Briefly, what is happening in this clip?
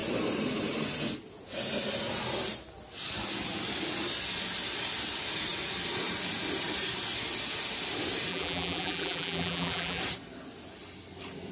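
Compressed-air paint spray gun hissing as it sprays paint, in long bursts.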